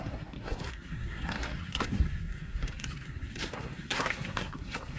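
Wind buffeting the microphone over sea water sloshing against a small outrigger fishing boat, with irregular brief slaps and knocks.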